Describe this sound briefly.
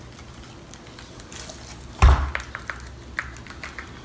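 A plastic spice shaker rattling and ticking faintly as seasoning is shaken out and rubbed onto raw poultry by hand.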